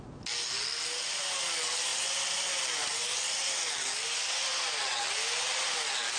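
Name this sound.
angle grinder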